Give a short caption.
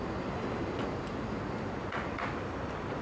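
A few scattered short, sharp clicks and taps over a faint steady outdoor background.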